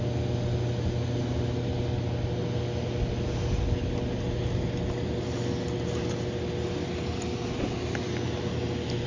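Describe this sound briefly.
Steady low electrical hum with a few higher overtones over a broad rushing background, from a hydroelectric dam's powerhouse and switchyard.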